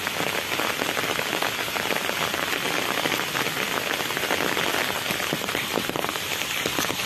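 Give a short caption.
Steady rain pattering on an open umbrella overhead, a dense stream of close drop-ticks over the wider hiss of rain falling on the wet road and vegetation around.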